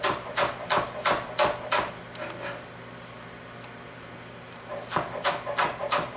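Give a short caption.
Chef's knife chopping chives on a cutting board.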